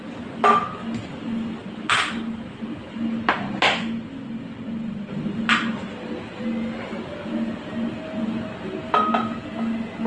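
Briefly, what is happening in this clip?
Pieces of ripe plantain dropped by hand into an empty glass blender jar, giving scattered knocks and clinks against the glass.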